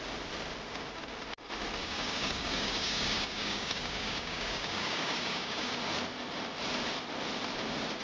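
A steady, loud hissing noise with no distinct events, broken by a brief dropout just under one and a half seconds in.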